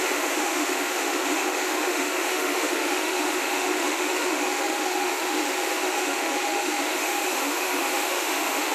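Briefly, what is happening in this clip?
Hydraulic mobile crane's engine running steadily as a hiss with a faint hum while it holds a steel girder member on its hook.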